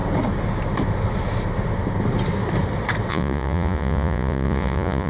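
Small truck's engine running steadily, heard from inside the cab as a low rumble, with a few short clicks and knocks now and then.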